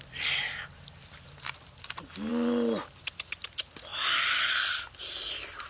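Wet squelching and slapping of bare hands rubbing and squeezing a paste into a raw plucked duck's skin, coming in short bursts with small clicks between them. About two seconds in, a single short call cuts in, rising then falling in pitch. It is the loudest sound here.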